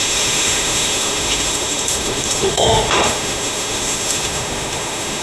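Besan chilla batter sizzling in hot oil in a nonstick pan, a steady hiss. About two and a half seconds in come two sharp clinks against the pan, the loudest sounds, with a few lighter clicks around them.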